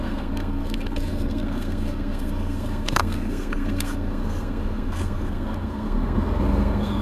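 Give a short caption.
Mercedes-Benz Citaro Facelift city bus engine idling at standstill, a steady low rumble.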